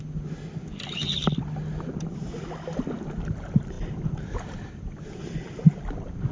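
Shallow sea water sloshing and splashing around a wading angler, with scattered small clicks and knocks, one sharper knock about five and a half seconds in.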